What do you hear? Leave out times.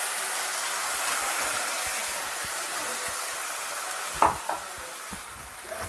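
Wet green chilli, onion and garlic paste sizzling loudly in hot oil in a kadai, the hiss fading slowly as it settles.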